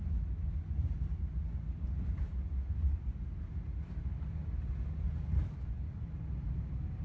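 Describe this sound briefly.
Cabin sound of a Boeing 777-300ER's GE90 engines at takeoff thrust.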